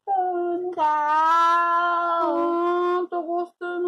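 A female voice singing without words, holding one long note for about two seconds, with shorter notes before and after.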